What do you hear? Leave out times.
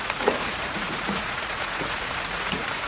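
Heavy rain falling steadily, a dense even hiss.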